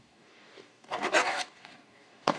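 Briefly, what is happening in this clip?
A white plastic packaging tray and microphone accessories handled and set down on a wooden desk: irregular clatters, knocks and rustles.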